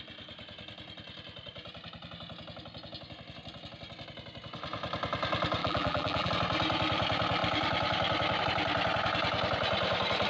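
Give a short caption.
Kuliglig hand tractor's single-cylinder diesel engine running steadily under load while plowing, with a fast, even chug.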